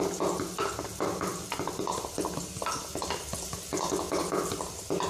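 A wooden pestle pounding and grinding groundnuts in a wooden mortar: a quick, uneven run of knocks, several a second, with the scrape of crushed nuts between strokes.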